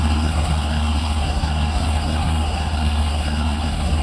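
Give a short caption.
Norwood HD38 band sawmill's gas engine running steadily as the sawhead travels along a maple log, its band blade sawing off a board.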